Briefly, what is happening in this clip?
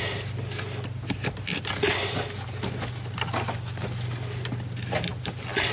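Irregular metallic clicks, knocks and rattles of a helical steering cable being pushed by hand into a rotary boat-steering helm, its spiral-wound core ratcheting against the helm gear and getting harder to push. A steady low hum runs underneath.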